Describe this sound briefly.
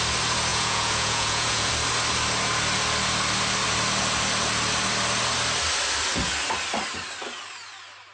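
Power saw cutting through wooden battens, running steadily.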